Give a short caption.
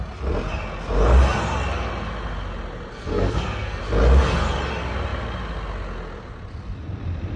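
Honda Civic 1.0-litre turbocharged three-cylinder engine breathing through a K&N high-flow panel air filter.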